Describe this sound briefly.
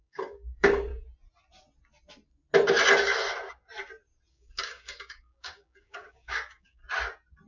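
Stainless-steel bars and clamps of a conveyor mounting stand being handled and fitted together.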